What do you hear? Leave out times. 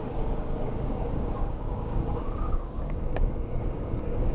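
Bajaj Dominar 400's single-cylinder engine running steadily at cruising speed, with wind rushing past.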